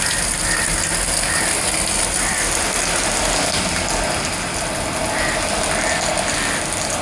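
Steady hiss of water sprayed from a hose into a stainless-steel chemical tanker's compartments, rinsing out the caustic wash with clean water. A low rumble underneath fades out about halfway through.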